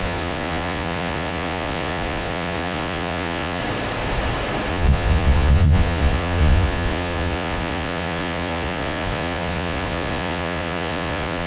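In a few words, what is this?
room tone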